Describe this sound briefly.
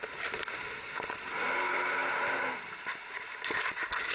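Engine of a small watercraft on a lake: a steady hum over wind and water noise.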